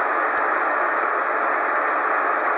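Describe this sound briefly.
Steady shortwave band noise from a Tecsun PL-990x receiver in LSB mode on the 40-metre band: an even hiss held to the narrow single-sideband audio range, with no station on frequency.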